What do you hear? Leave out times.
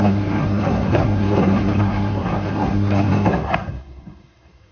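Midea front-loading washing machine running a wash cycle: the drum motor hums steadily while the wet laundry tumbles and flops inside the drum.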